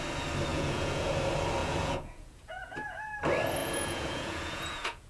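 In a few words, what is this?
cordless drill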